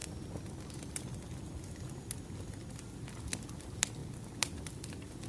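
Campfire crackling: irregular sharp pops and snaps over a low steady rumble of the burning wood.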